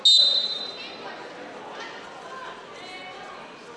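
A sambo referee's whistle gives one short, sharp, high-pitched blast about a quarter second in, ringing briefly in a large hall, signalling the bout to resume. A steady crowd murmur follows.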